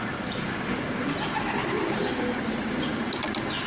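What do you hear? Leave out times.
A New York City subway train approaching the platform from a distance with a low steady rumble.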